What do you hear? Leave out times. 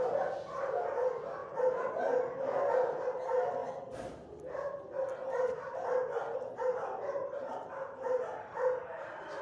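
Several shelter dogs barking and yipping continuously, their barks overlapping into a steady din with no pauses.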